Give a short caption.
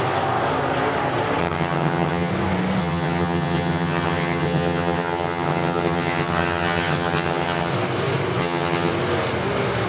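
A pack of dirt late model race cars with steel-block V8 engines racing on a dirt oval, engines at full throttle in a loud, steady din.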